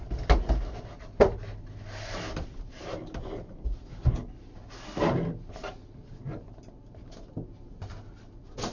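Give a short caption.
Hands opening a cardboard trading-card box and handling what is inside: cardboard sliding and rubbing, with scattered taps and knocks as pieces are set down on the table.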